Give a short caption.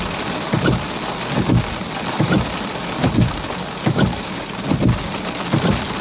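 Heavy rain drumming on a car, heard from inside.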